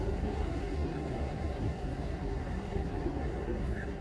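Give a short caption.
NSWGR 42 class diesel-electric locomotive 4201, its two-stroke EMD V16 engine running with a steady deep drone and a held hum, growing louder as the locomotive draws close.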